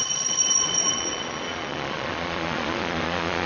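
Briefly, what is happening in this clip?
Altar bell ringing with a steady, high, sustained tone, marking the elevation at the consecration of the Mass.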